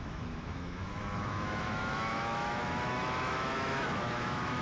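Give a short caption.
Ducati Panigale V4 R's 998 cc V4 engine under way, cruising steadily.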